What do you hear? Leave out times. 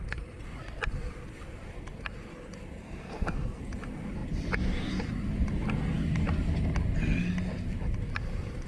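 Wind rushing over the camera microphone and tyre noise on asphalt while riding a fixed-gear bike, with scattered sharp clicks and rattles.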